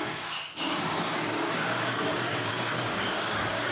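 Power drill with a countersink bit running, boring countersunk pilot holes through a plywood sheet. A brief break about 0.5 s in.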